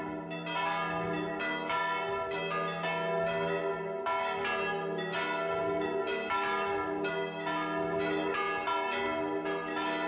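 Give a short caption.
The church's bronze bells, cast by the Pasqualini foundry in 1939, swinging and ringing together, heard close up from inside the bell chamber. The clappers strike in a steady stream of overlapping strokes, each leaving a long ringing tone.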